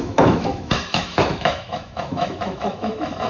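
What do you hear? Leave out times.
Cardboard box and packing being handled as a slow cooker is pulled out of it: rustling, scraping and a run of knocks.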